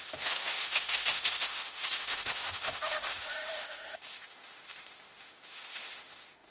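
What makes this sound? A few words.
plastic wrap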